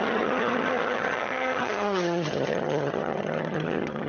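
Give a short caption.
Several rally cars, among them a Peugeot 208 T16 R5 and a Škoda Fabia R5, passing one after another at full attack, their engines revving hard. The pitch repeatedly climbs and falls away as they change gear.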